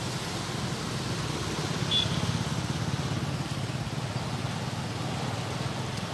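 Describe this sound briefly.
Steady rushing noise of a fast-flowing flooded river under a low, steady vehicle-engine hum.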